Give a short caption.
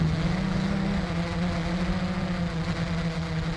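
Camera drone's motors and propellers humming steadily while it hovers, the pitch wavering slightly as the rotors adjust.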